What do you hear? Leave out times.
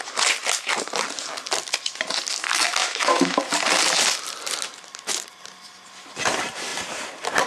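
Plastic shrink wrap on a trading-card tin crinkling and tearing as it is stripped off.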